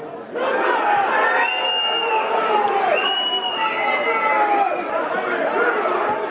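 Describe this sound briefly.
Players' shouts and calls echoing around the pitch.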